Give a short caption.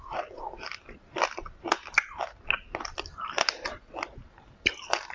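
A mouthful of black and white sesame seeds being chewed: many irregular, crisp crunches and clicks.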